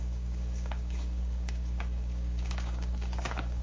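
Yellow padded plastic mailer being handled and cut open with a folding knife: scattered crinkles and small clicks, over a steady low hum.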